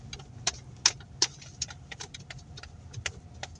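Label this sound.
clicking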